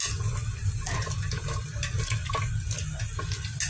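Soup boiling in a stainless-steel pot, bubbling with small crackles over a steady low hum. A couple of sharp clicks, one near the start and one near the end, come as wooden chopsticks knock against the pot and the food.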